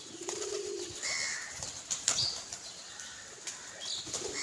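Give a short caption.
A flock of domestic pigeons cooing again and again, with sudden loud wing flaps as birds take off and land.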